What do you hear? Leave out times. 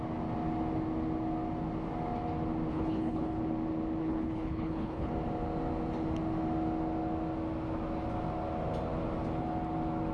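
183/189-series DC electric multiple unit running at speed, heard from the vestibule deck: its MT54 traction motors whining at a few steady pitches over the rumble of wheels on rail, with a few faint clicks.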